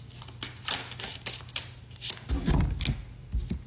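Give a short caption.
Tarot cards being handled and laid down: a run of short clicks and taps.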